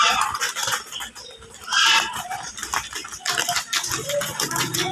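Rabbits chewing and tearing at green leaves close up, a run of small crunching clicks and leaf rustling, with a louder burst about two seconds in.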